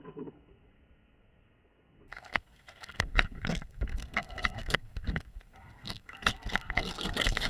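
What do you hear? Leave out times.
Dense metallic rattling and clattering of the underwater camera rig, its swivel and hardware knocking against the housing, as a hooked pike thrashes on the swimbait.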